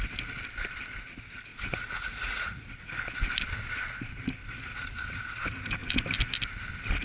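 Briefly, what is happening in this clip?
Wind buffeting a GoPro's microphone while skiing downhill, with skis running and scraping over packed snow.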